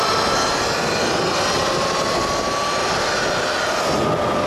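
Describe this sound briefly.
A motorcycle engine running.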